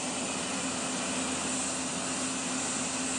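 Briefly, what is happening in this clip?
Stationary locomotive running at idle: a steady mechanical drone with a constant low hum and a high hiss that do not change.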